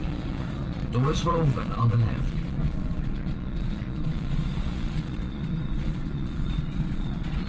Zhabei District, Shanghai - Line 8 (Shanghai Metro)
from Hongkou Football Stadium station to Qufu Road station, erhu, Binaural recording, Zoom H6+ Soundman OKM II
Zhabei, Shanghai, China, 3 December 2013